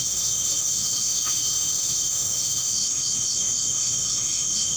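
Insects chirping: a steady high-pitched drone with an evenly pulsed chirp repeating about three to four times a second.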